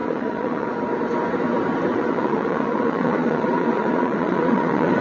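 Steady hum and air noise of ventilation or running equipment, with a faint steady whine.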